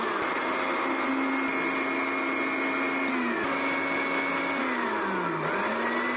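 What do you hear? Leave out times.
Electric mixer-grinder motor dry-grinding roasted whole spices into garam masala powder.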